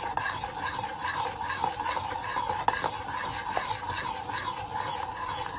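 Steel spoon stirring thickening milk custard around a stainless steel saucepan on the heat, scraping the pan in a steady rhythm of strokes. The custard is kept moving continuously so it thickens without sticking.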